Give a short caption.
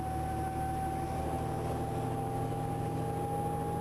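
Inside a 2006 New Flyer D40LF city bus at expressway speed: the steady low drone of its Cummins ISL diesel engine, with a high drivetrain whine that slowly rises in pitch.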